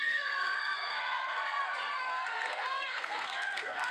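Audience cheering and whooping: many voices overlapping in high, sliding calls, with clapping coming in near the end.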